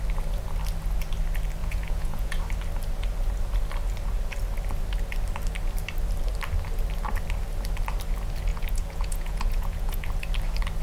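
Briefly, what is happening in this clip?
Maltipoo puppy eating from a clear plastic bowl: close-up chewing with a quick, irregular run of small clicks and smacks, over a steady low hum.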